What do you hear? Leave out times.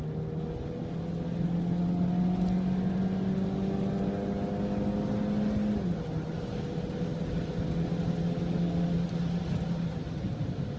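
Mini Cooper S with an automatic gearbox accelerating hard, heard from inside the cabin.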